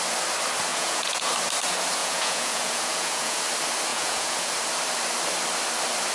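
Steady hiss with a faint low hum, broken about a second in by a quick cluster of light metallic clicks and clinks from the steel chain wrapped around the anvil being handled.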